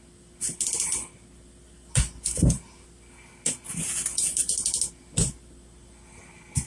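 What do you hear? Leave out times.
Small ratchet wrench clicking in short, irregular runs while bolts are tightened on an outboard motor's engine block, with light metal clinks of the tool against the parts.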